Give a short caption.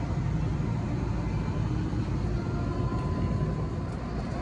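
Steady low rumble of a passenger jet's cabin: engine and air noise, even throughout.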